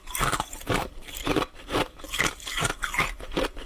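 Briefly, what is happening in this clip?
Thin pieces of ice crunched and chewed close to the microphone.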